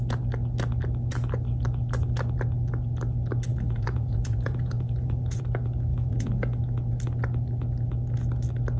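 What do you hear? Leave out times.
Kitten suckling on a feeding-bottle nipple.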